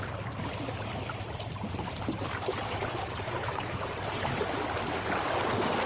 Audible signal Hurtigruten ship.
Звуковой сигнал круизного лайнера компании Hurtigruten. Заходя в порт, судно подаёт звуковой сигнал, который громогласным эхом разноситься над фьордом. Это длинная запись (более 17 мин), начинается со звукового сигнала судна, затем идёт лёгкий плеск волн. Примерно на 5-й минуте до берега доходят большие волны от судна «Хуртигрутен». В течении 10 минут на берег накатывают волны, и к концу записи снова воцаряется штиль.